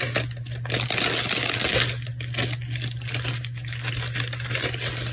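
Clear plastic packet crinkling and rustling as it is opened and thin tissue collage paper is slid out of it, in irregular crackles that are busiest about one and a half seconds in and then thin out.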